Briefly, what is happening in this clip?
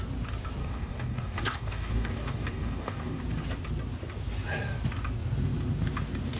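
Handling noise as the camera is picked up and moved: scattered clicks, knocks and rustling over a low wind rumble.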